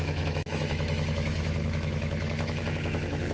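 Ram 1500's 5.7-litre Hemi V8 idling steadily just after a cold start, heard at the exhaust.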